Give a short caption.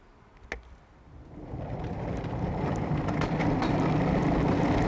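A vehicle getting under way.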